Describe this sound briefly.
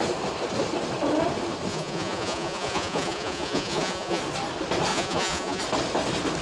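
Riding in a metre-gauge passenger coach: steel wheels clattering over the rail joints, with the steady hum of the diesel locomotive ahead.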